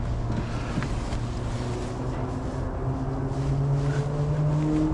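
A motor or engine running with a steady low hum, its pitch rising a little about halfway through.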